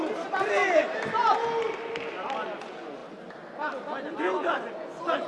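Voices calling out and talking in a large hall, with a lull in the middle and a few faint knocks.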